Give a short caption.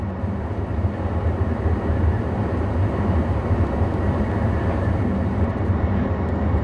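Electric passenger train running along the line, heard from inside the driver's cab.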